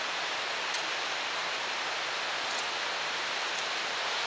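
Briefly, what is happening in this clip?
Steady rushing outdoor background noise.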